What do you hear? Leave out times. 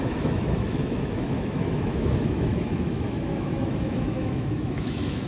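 Stockholm metro C14 train pulling into an underground station, a steady rumble of wheels and motors as it runs slowly along the platform.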